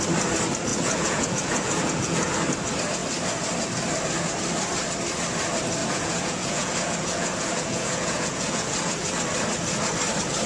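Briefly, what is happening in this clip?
Velvet rapier loom with dobby (model 758R) running at production speed: a loud, steady clatter of rapid, even beats.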